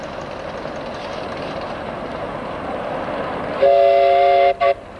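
Miniature live-steam locomotive running with a steady hiss, then its steam whistle sounds a chord of several notes: one blast of just under a second about four seconds in, followed at once by a short second toot.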